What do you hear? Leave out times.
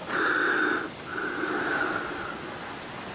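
A person breathing close to the microphone, about five separate breaths.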